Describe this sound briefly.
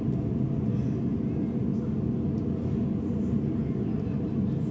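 Gas wok-range burner running on high under an empty steel wok, a loud, steady rush of flame, as the new pan is burned in.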